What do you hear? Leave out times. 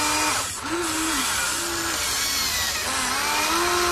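Remote-control Huina 1593 excavator's electric motors whining in short spells, one after another, as the boom and bucket move; each whine starts, holds and cuts off, and the pitch shifts up and down between spells.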